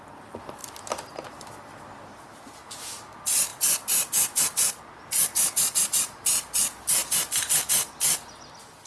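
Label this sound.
masking tape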